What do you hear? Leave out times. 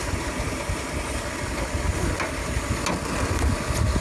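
A 2011 Chevy Silverado's 5.3-liter V8 idling steadily, with a few sharp clicks and knocks from hands working the grille and hood latch.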